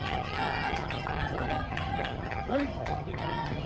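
Several voices of players and spectators talking and calling out at once around a softball field, none of it clear words, over a steady low rumble.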